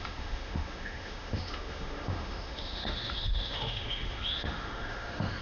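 Footsteps climbing wooden stairs, a dull thud about every three-quarters of a second. A small songbird sings a short trill about three seconds in, with other faint chirps around it.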